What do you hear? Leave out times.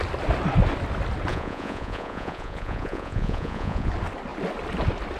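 Small waves lapping and splashing against shoreline rocks.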